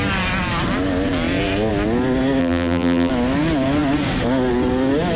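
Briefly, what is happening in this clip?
Dirt bike engine revving hard under race riding, its pitch rising and falling again and again as the throttle is blipped and rolled on and off.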